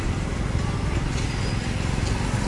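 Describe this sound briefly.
Caterpillar 320D excavator's six-cylinder diesel engine running while it digs.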